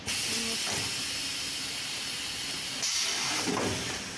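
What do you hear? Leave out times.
Semi-automatic toilet paper packing machine at work.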